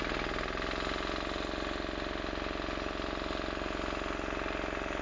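Small engine driving a water pump, running steadily at an even idle-like pace as it draws water out of the fish pond through its suction hose.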